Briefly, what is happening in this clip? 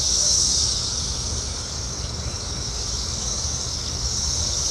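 A chorus of Brood X periodical cicadas: a dense, steady, high-pitched drone that swells and ebbs in slow waves.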